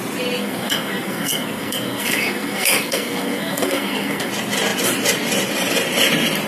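A knife cutting through soft khaman dhokla in a stainless-steel steamer plate. The blade clicks and scrapes against the steel in a run of sharp taps, the loudest about two and a half seconds in, then softer scraping.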